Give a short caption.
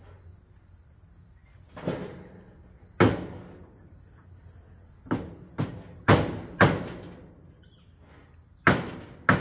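Hammer driving nails into a wooden roof frame: a few scattered blows.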